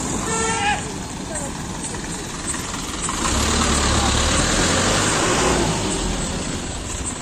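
A police bus's engine running as the bus pulls up close, its low rumble strongest in the middle of the stretch, over steady street noise. A voice calls out briefly about half a second in.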